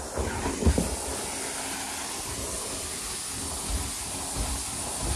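Carpet extractor's stair tool drawing air over carpeted steps: a steady hiss of suction, with a few low thuds as the tool is moved, about a second in and again near the end.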